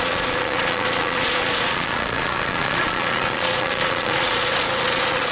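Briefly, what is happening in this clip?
3000 PSI pressure washer running, its jet hissing hard against a watermelon's rind and the wet pavement.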